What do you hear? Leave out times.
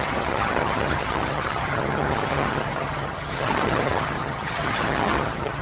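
Small waves lapping on a sandy beach.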